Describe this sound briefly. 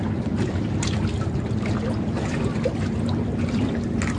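Steady low rumble of a boat engine running on the water, with a faint constant hum. Scattered small clicks of fishing tackle being handled.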